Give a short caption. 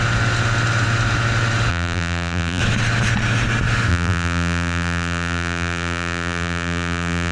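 Antique outboard motor running steadily.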